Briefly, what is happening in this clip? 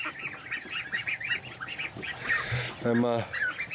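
Young geese peeping over and over in short high calls.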